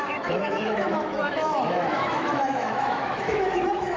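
Several people talking at once in a large, busy hall: overlapping crowd chatter with no single clear voice.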